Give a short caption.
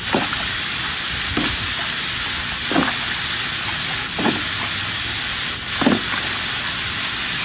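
Garden hose spray nozzle hissing steadily as water pours into a plastic kiddie pool.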